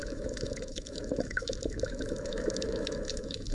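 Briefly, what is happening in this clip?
Water sloshing and gurgling around an underwater camera riding just below the surface. It comes in irregular low surges with scattered small clicks and splashes.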